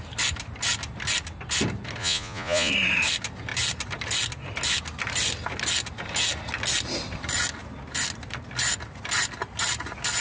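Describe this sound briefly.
Hand ratchet wrench clicking in irregular runs of rapid strokes as it turns the water pump bolts on a Nissan CA20E engine.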